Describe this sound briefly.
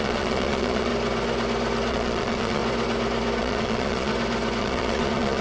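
Technicolor 810 8mm film-loop projector running, a steady mechanical whir with a low hum.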